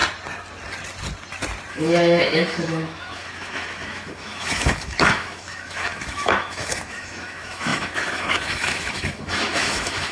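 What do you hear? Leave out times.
Household handling noise: scattered knocks and clacks of objects being picked up and set down on a hard surface, between stretches of rustling, with five or so sharper knocks spread through.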